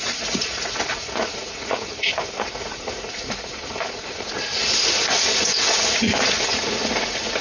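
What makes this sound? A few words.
frying food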